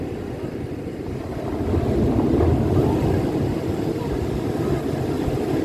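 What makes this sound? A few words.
ocean waves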